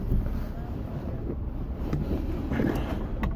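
Low steady rumble inside a car cabin, with one brief knock about two and a half seconds in.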